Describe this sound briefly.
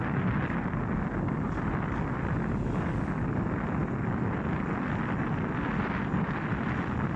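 Hong Kong double-decker tram running along its street tracks, heard from on board: a steady, loud rumble and rattle.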